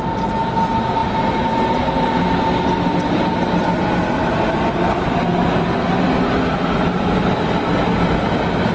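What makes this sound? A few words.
electric train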